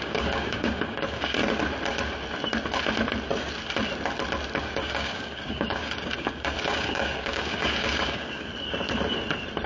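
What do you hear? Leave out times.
Many fireworks going off around a neighbourhood.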